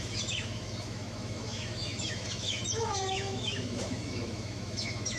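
Wild birds chirping: many quick, high, falling chirps throughout, with a lower, curving whistled note about two and a half seconds in, over a steady low hum.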